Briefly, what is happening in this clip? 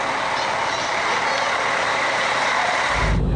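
Steady hiss and hum of a touring coach at a bus bay.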